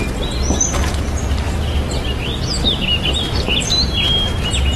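Small birds chirping and whistling in quick short calls, some rising and some falling, over a steady low outdoor background rumble.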